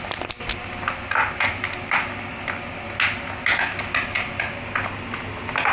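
Irregular light clicks and taps of a kitten's claws and paws scrabbling in a small plastic tray as it squeezes itself in.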